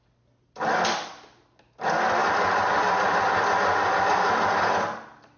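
6-volt starter cranking a rebuilt 1937 Ford flathead V8-60: a short bump about a second in, then about three seconds of steady cranking that stops abruptly without the engine catching, while its Stromberg carburettor floods fuel.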